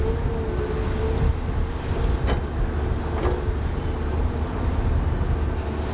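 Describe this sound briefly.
Crawler bulldozer's diesel engine running hard with a heavy rumble and a steady whine as it pushes gravel, with a few sharp metallic clanks.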